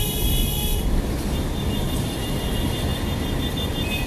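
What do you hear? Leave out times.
Dense city traffic heard from inside a car: a steady low rumble of engines and road, with car horns honking again and again in short blasts.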